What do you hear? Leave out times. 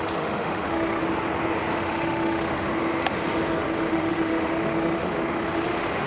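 Twin-engine jet airliner on final approach with its landing gear down.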